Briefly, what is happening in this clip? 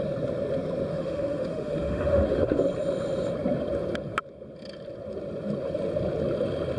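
Steady, muffled underwater rumble and hiss, with air bubbling from the air-fed helmets of helmet divers; the low rumble is the dive boat's engine and air supply carried through the water. It cuts out briefly a few times.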